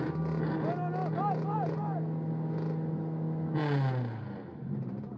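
Tuned four-cylinder car engine held at a steady raised rev while staged at a drag-race start line, then the revs drop away about three and a half seconds in.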